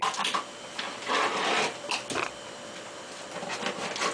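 Metal mesh bug screen being pressed and worked into a window frame's channel: a few short scratchy rustles and clicks, then quick repeated rubbing strokes starting near the end.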